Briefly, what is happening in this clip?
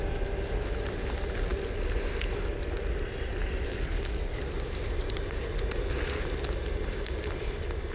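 Footsteps through tall dry grass and brush, the stems and twigs rustling and crackling with many small snaps, over a steady low rumble.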